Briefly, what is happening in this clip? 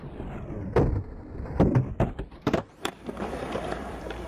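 Skateboard wheels rolling on concrete, broken by a run of about eight sharp clacks and slaps of the board popping and landing.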